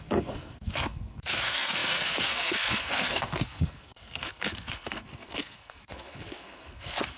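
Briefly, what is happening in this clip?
Unboxing of a cardboard football-boot box: sharp taps and knocks of hands on the box and lid.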